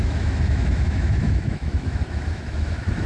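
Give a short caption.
Steady low rumble of machinery.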